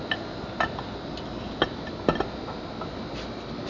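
Scattered light metal clicks and ticks, about half a dozen irregularly spaced, as the eccentric shaft of a Mazda RX-8 rotary engine is worked into the rotor and housing during assembly, over quiet shop room tone.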